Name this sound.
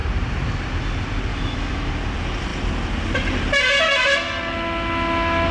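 train horn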